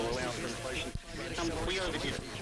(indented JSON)
{
  "title": "Sydney Olympic Park NSW, Australien - ArmoryRadio",
  "date": "2015-10-26 11:00:00",
  "description": "Receiving a mix of radio stations in an old unused electricity cable and light switch by using an induction coil. Newington Armory outside the small building near building 20, a former storage for gun powder and other explosive stuff from the army.",
  "latitude": "-33.83",
  "longitude": "151.06",
  "altitude": "1",
  "timezone": "Australia/Sydney"
}